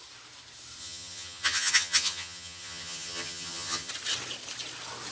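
Leaves and branches of a jambo (Malay apple) tree rustling and crackling as a child climbs in it, with a quick run of sharp snaps about two seconds in and another near four seconds. For the last second and a half a long, steady animal call is held on one pitch.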